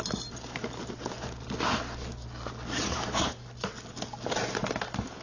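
Cardboard box and paper packing rustling and knocking as it is rummaged, in a few short bursts with scattered clicks.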